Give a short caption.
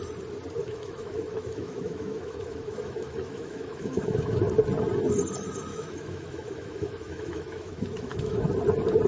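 Scuba diver breathing through a regulator underwater.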